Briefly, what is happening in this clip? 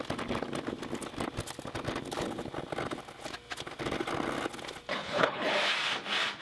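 A hand chisel paring into a wooden post: scraping and crackling as the edge cuts the fibres and shavings lift, with many small sharp cracks.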